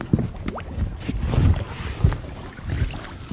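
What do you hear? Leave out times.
Wind on the microphone over low water noise around an inflatable boat, with scattered knocks and rubs against the boat's rubber tube.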